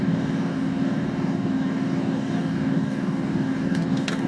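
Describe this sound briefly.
Ursus C-360 tractor's four-cylinder diesel engine, fitted with an added turbocharger, running steadily at an even speed.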